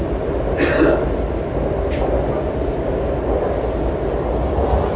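Subway train running through a tunnel, heard from inside the driver's cab: a steady rumble, with a short sharp noise about a second in.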